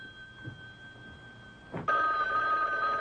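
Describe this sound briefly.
Telephone bell ringing: two loud rings of a steady, shrill two-tone bell, with the ring fading in between. A few light clicks come before the first ring.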